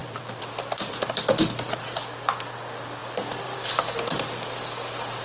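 Computer keyboard typing: quick key clicks in uneven runs, a short pause about halfway, then a few more keystrokes before it goes quiet near the end.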